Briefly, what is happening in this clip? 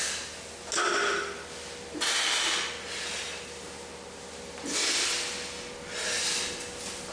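A lifter breathing hard through a set of heavy sumo deadlifts with a barbell loaded to 152 kg, giving short forceful exhales and inhales.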